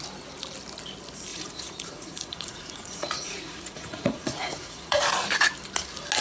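Wooden spatula stirring spaghetti, shrimp and broth in a stoneware baker. Irregular scrapes and knocks against the dish start about three and a half seconds in.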